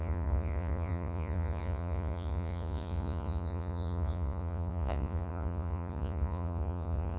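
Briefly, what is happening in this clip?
Songbirds singing.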